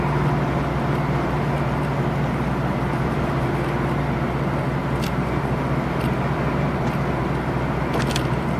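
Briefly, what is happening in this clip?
Delivery truck's diesel engine running steadily at road speed, heard from inside the cab, with a steady low drone over tyre and road noise.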